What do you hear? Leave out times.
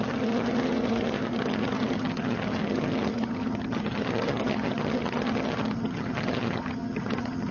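DJI Phantom 2 quadcopter's four electric motors and propellers buzzing steadily in flight at one constant pitch, with a lower hum that fades in and out, picked up by the GoPro mounted on the drone.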